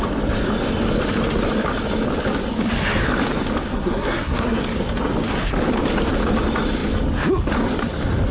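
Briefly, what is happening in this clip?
Mountain bike ridden along a dirt trail: a steady rumble of tyres rolling over dirt and stones, with wind on the camera's microphone and the bike rattling, plus occasional sharper knocks.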